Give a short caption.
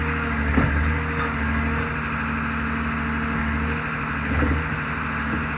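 Forestry forwarder's diesel engine running steadily while its crane unloads and sorts logs, with about five short, sharp knocks of logs being handled spread through.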